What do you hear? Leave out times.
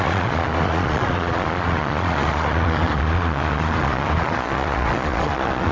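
Road traffic noise beside a city street: a steady rush of passing cars.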